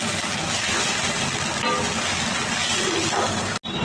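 Wooden spatula stirring and scraping chopped radish and radish leaves as they fry in oil in a kadhai, with a soft steady sizzle under the scraping strokes; the greens are being roasted on a slow flame. A short ringing clink about two seconds in, and the sound cuts out for an instant near the end.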